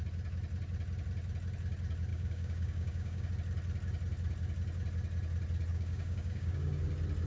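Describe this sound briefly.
1968 Cadillac DeVille's V8 idling through a dual glass-pack exhaust, heard from inside the cabin.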